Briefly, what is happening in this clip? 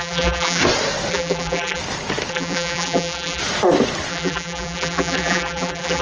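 Three-week-old Labrador Retriever puppies shuffling over a shaggy blanket: scattered soft rustles and clicks.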